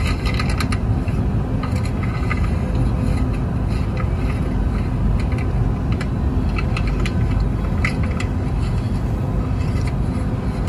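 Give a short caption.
Loaded coal train's hopper cars rolling past a grade crossing: a steady low rumble with scattered metallic clicks and rattles, muffled from inside a car.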